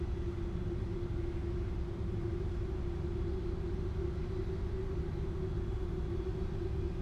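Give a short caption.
Driver's-cab noise of an NS DDZ electric double-deck train under way: a steady low rumble with a constant hum.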